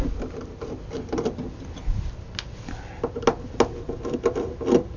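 Light clicks, taps and rubbing of hands working the screws and sheet-metal cover of a DiscoVision PR-7820 laserdisc player, with sharp little clicks scattered through.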